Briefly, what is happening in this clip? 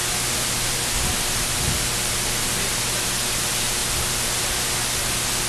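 Steady hiss with a faint low hum: the background noise of an open broadcast microphone feed.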